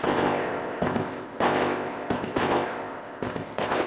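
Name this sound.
firework cake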